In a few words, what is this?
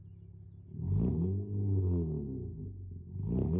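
truck engine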